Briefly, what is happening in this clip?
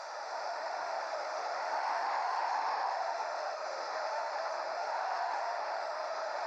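A steady rushing noise that slowly swells and eases.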